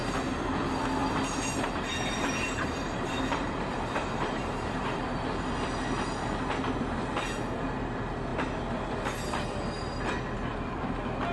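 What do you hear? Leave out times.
Passenger coaches rolling slowly past on the rails, with the wheels squealing on and off in high thin tones over a steady rumble and intermittent clicks from the rail joints.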